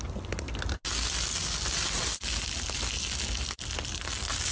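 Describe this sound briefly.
Seafood sizzling in an aluminium foil tray on a hot stone slab.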